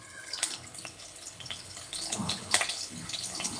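Sliced green chillies sizzling in hot oil in a pan, the sizzle growing louder, with a few clicks of a wooden spatula against the pan.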